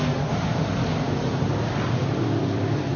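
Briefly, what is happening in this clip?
A field of dirt-track race cars running laps together, several engines droning at once and rising and falling in pitch as the cars circle the oval.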